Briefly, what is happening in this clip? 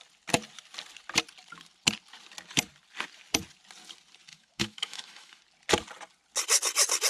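Hand saw cutting firewood in three bouts of quick, even back-and-forth strokes.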